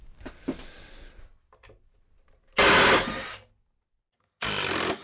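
Handling noise and small knocks as the upturned wooden chair is shifted on its padding, then a cordless drill-driver runs in two short bursts, about a second and then about half a second, backing out the screws that hold the seat to the chair frame.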